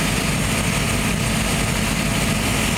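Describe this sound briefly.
Fire engine's diesel engine running steadily while it pumps water to the hose lines, a constant drone with a steady hum.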